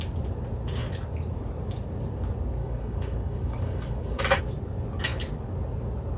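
Rotisserie chicken being torn apart by hand and eaten: soft wet squishing of meat and skin with a few short smacks, the sharpest about four seconds in, over a low steady hum.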